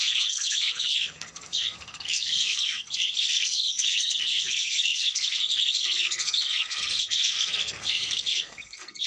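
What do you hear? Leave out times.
A large flock of budgerigars chattering, many high-pitched chirps and squawks overlapping without a break apart from a few brief lulls.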